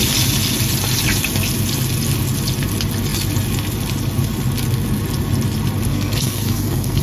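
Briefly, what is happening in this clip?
Floured chicken drumsticks for karaage frying in shallow oil in a frying pan.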